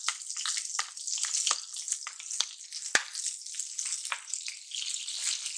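Chopped onion and green chillies sizzling as they hit hot oil in a pan with mustard, cumin and sesame seeds, a steady high hiss with many sharp crackling pops. The loudest pop comes about three seconds in.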